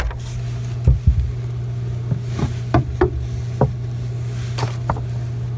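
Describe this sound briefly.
Scraping and rubbing as a plastic ventilation baffle is worked into a rafter bay against the roof sheathing and rafters.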